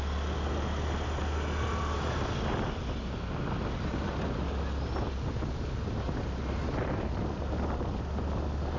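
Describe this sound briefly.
A motor scooter's small engine running at idle with a wavering pitch.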